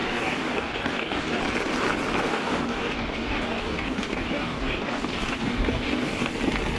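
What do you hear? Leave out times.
Kona Process 134 mountain bike riding over a rough dirt trail: steady tyre noise on gravel and rock, with many small clicks and rattles from the bike.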